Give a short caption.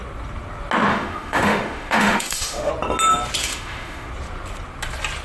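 A wooden beam knocking a piston down into the cylinder bore of a HOWO diesel engine block.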